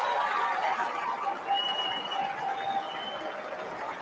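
A large arena crowd applauding, the applause slowly dying down.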